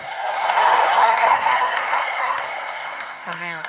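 Audience applauding with some cheering, swelling about a second in and then fading away.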